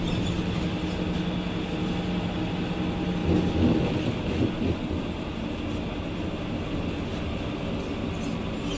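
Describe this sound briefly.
Ikarus 280 articulated bus running, with its Rába D10 diesel engine and ZF 4HP 500 automatic gearbox.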